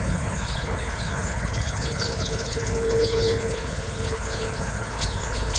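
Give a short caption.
Small birds chirping, most likely Eurasian tree sparrows.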